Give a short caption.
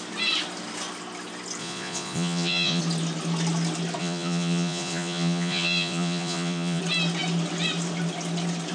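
Aquarium water trickling steadily.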